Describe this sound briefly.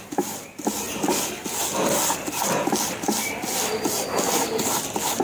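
Thin plastic sheet crinkling and rustling under hands pressing a ball of papad dough flat through it.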